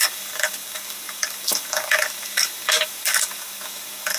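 Irregular metallic clicks and clinks of small steel parts being handled, a drive sprocket being tried on the Babetta moped engine's shaft. The loudest click comes about three seconds in.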